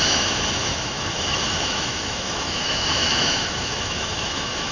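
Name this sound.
sea waves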